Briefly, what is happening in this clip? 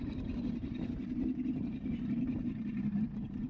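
Motorboat engine running steadily at low, near-idle speed, heard from aboard the boat as a steady low drone.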